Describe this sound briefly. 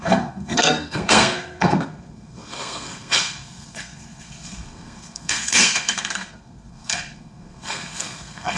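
Light metallic clinks and rattles of a cut aluminium disc being handled and seated against a metal frame and its clamps, some knocks leaving short ringing notes.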